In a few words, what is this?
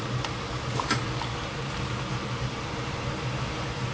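food handling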